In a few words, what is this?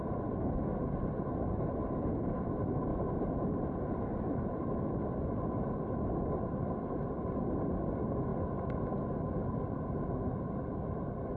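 wind noise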